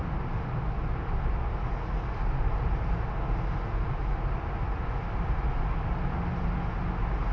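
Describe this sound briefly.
Steady road noise inside a moving car's cabin: tyre and engine rumble at cruising speed, heard while driving through a road tunnel.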